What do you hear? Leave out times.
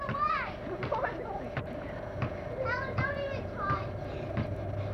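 Young children's voices calling out and shouting in play, in two short bursts, over a steady faint hum.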